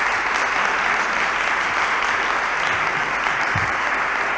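Audience applauding, a steady even clapping.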